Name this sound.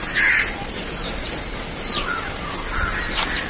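rooster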